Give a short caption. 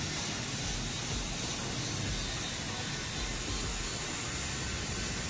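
Senfeng fiber laser cutting thick metal plate, plausibly 16 mm on a 1.5 kW machine: a steady, even hissing rush of assist gas blowing from the cutting head as it burns through the plate.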